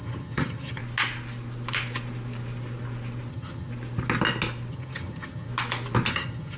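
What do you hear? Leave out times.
Hardened chocolate candies being pushed out of a flexible silicone mold and dropping onto a ceramic plate: scattered sharp clicks and clatters, some in quick clusters, over a low steady hum.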